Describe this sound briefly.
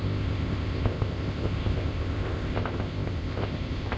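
Vehicle on the move: heavy wind noise on the microphone over a steady low engine rumble, with scattered short knocks.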